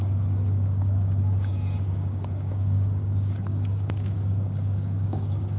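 A steady low hum under a high, steady insect drone, with a few faint ticks.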